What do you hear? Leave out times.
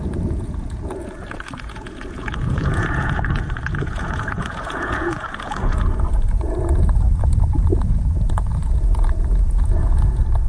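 Underwater sound picked up by a submerged action camera while snorkeling: a muffled, rumbling wash of water moving against the camera.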